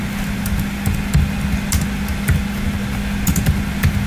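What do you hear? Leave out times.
Typing on a computer keyboard.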